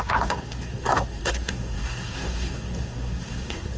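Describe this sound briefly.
Handling sounds of a cardboard box and a digipak with clear plastic disc trays being lifted, slid and opened.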